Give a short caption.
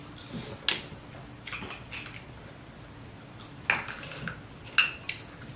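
Close-miked eating sounds: scattered sharp, wet clicks and snaps, about eight of them, as cooked snow crab leg is handled, the shell picked at and the meat eaten.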